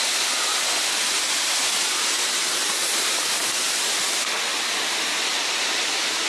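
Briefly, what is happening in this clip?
A tall waterfall's falling water makes a steady, even rush, with a few faint ticks now and then.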